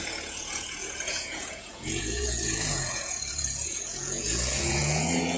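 Porsche 911 Carrera's flat-six through an iPE aftermarket exhaust, pulling away with two rising surges of throttle, about one and a half and four and a half seconds in, the second the louder.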